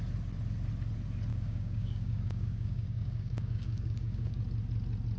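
1959 Dodge Coronet's engine idling, purring with a steady low rumble.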